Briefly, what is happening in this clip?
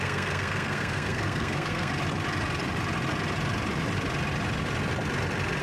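Vehicle engine running steadily while driving over a rough dirt road, heard from on board as an even, unbroken drone.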